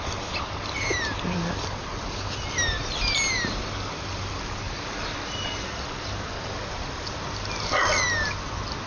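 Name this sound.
dog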